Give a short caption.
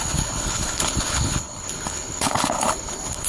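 Steady high-pitched drone of forest insects with small clicks and rustles of handling sticks and leaves.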